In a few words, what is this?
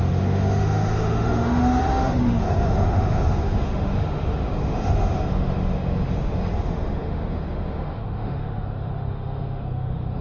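motorcycle engine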